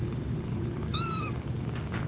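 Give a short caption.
Three-week-old kitten mewing repeatedly: a dozen or so short, high-pitched mews at irregular intervals, over a steady low rumble.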